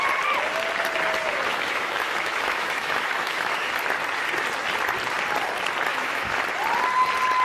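Theatre audience applauding steadily at the end of a show. Long held calls from the crowd rise above the clapping near the start and again near the end.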